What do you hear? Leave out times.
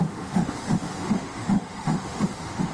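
Southern Railway steam locomotive No. 1638 pulling away from a standstill with loud exhaust chuffs.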